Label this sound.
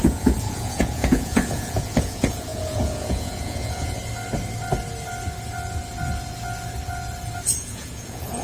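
tram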